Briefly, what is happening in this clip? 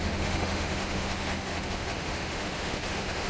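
A light aircraft's engine and propeller running at a steady low hum, under a constant rush of airflow on the camera's microphone during the climb-out after take-off.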